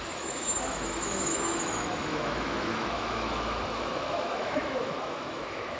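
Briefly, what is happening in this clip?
City street ambience: a steady background hum of traffic.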